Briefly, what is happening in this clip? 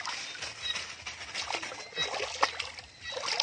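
River water sloshing and splashing in small, irregular bursts around a person wading chest-deep and moving along a fishing net.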